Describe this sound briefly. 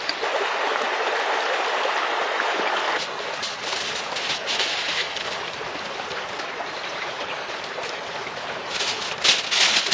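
Steady rushing of a nearby river.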